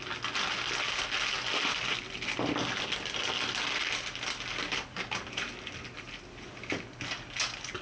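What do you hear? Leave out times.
Small clear plastic bag crinkling and rustling as it is handled and opened, with a few sharp clicks and taps among the rustle.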